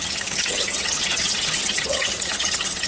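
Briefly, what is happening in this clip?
Flour-breaded chicken pieces deep-frying in hot oil in an electric deep fryer.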